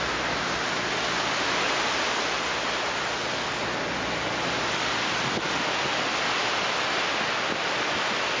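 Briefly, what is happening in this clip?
Steady rush of a cargo ship's churning wake and the open sea, mixed with wind buffeting the microphone.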